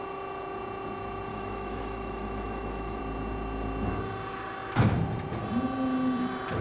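RMT B-Genius 12-150 CNC press brake running its ram through a stroke: a steady whining machine hum with a low drone in the middle. Then a single sharp clunk about four and a half seconds in.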